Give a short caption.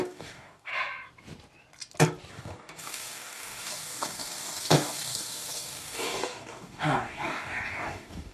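Scattered knocks and clatter of things handled at a bathroom sink.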